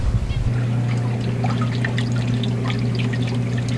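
Water trickling and bubbling in pet-store aquarium tanks, with scattered small splashes. A steady low hum sets in under it about a second in.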